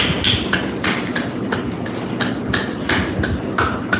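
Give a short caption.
A person snapping their fingers.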